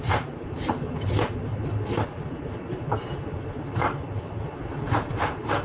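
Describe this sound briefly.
Chef's knife chopping and mincing fresh ginger on a plastic cutting board: irregular sharp taps, sometimes in quick runs of several strokes.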